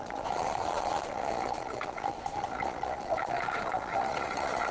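Dry fallen leaves crunching and rustling as someone shifts and crawls on a leaf-covered slope, with scattered small crackles that grow denser in the second half.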